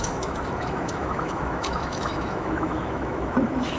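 Thick chili-and-spice paste simmering in a wok, bubbling steadily with scattered small pops as the sauce reduces.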